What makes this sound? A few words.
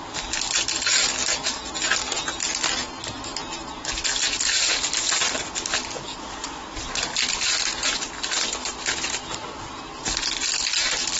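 card pack wrapper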